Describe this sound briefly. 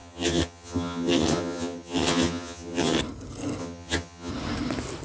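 Dry kindling sticks being split apart and snapped by gloved hands: irregular sharp cracks and splintering, with tearing and scraping of wood fibres in between.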